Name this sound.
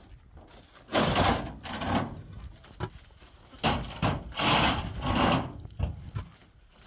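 concrete blocks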